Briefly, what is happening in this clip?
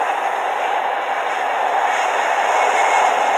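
Jet engines of a FedEx cargo jet at takeoff power, heard played back through a small device speaker and re-recorded, so the noise has no low rumble. It holds steady and loud.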